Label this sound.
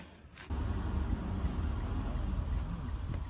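car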